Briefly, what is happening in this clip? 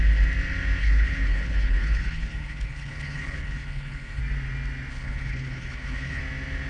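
Snowmobile engine running under way, with a steady high whine and a low rumble of wind on the microphone.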